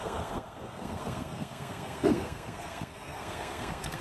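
Wind buffeting the microphone over muddy rainwater runoff flowing along a dirt track. A brief louder sound stands out about two seconds in.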